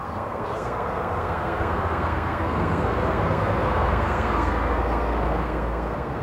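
A vehicle's engine and road noise, a steady rumble that swells to a peak about three and a half to four and a half seconds in and then eases off, as a vehicle passes.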